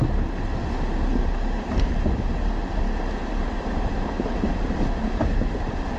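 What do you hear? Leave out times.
A 4x4 vehicle driving over a rough trail: a steady low rumble with scattered rattles and knocks.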